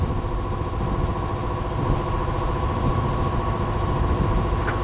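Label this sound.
air compressor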